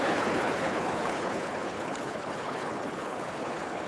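Fast freestone river rushing steadily over rocks, dropping slightly in level about one and a half seconds in.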